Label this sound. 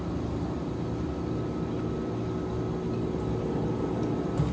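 mechanical hum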